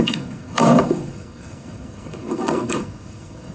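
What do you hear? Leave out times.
USB wall charger being unplugged from a power strip socket and pushed into another, with a USB cable's plug inserted into it: a run of sharp plastic clicks and knocks.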